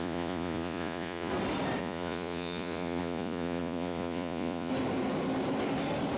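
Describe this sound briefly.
London Underground D Stock train pulling out along the platform: a steady rumble of wheels on rail under a traction-motor whine that rises in pitch as it picks up speed.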